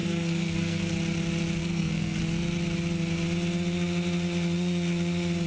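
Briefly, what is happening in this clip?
Brushless motors and propellers of a TBS Discovery quadcopter, heard from its onboard camera, running with a steady buzzing hum.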